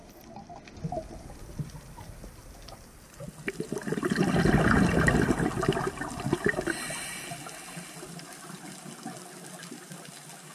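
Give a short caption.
Scuba diver breathing through a regulator underwater.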